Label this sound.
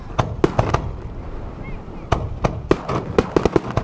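fireworks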